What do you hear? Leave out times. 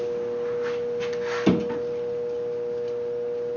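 A steady mid-pitched electrical hum, under faint rustles and clicks of a motorcycle helmet's chin strap being handled.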